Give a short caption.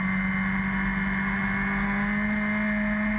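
Yamaha R1's inline-four engine at racing speed, heard from onboard.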